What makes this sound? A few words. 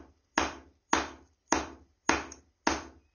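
hammer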